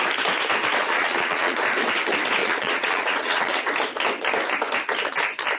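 Audience applauding, many hands clapping at once, dense and steady.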